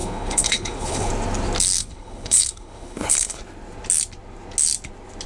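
Hand-held brake pipe flaring tool being tightened down on a copper brake pipe to form a double flare. A soft rasp of the turning screw is followed by regular short clicks, about one every 0.7 seconds.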